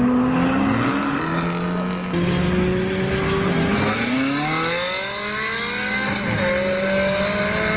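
Mid-engined Ferrari V8 accelerating away, its engine note climbing through the revs, dropping at an upshift and climbing again.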